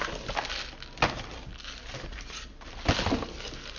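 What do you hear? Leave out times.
Paper envelope and plastic bubble-wrap mailer crinkling and rustling as a wrapped can is pulled out and handled, with three sharper crackles.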